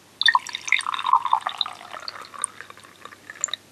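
Tea poured from a ceramic teapot into a ceramic mug: a faint trickling stream that starts about half a second in and stops shortly before the end.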